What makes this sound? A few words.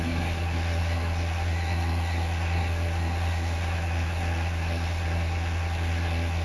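car engine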